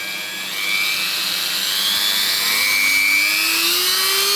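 Handheld electric rotary tool (engraver) running free with no load. Its motor whine rises steadily in pitch as it spins up toward high speed, and it gets louder about a second in.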